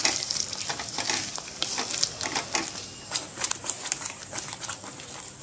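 Spatula stirring and scraping tomato paste in a kadai, in short, irregular scrapes and taps, while the paste sizzles and spits in hot mustard oil.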